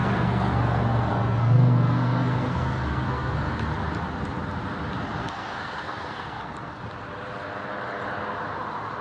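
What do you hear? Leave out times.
Traffic.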